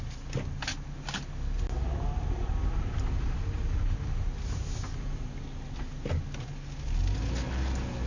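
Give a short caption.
Small manual car driving on the road, heard from inside the cabin.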